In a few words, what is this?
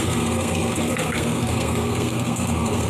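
frying food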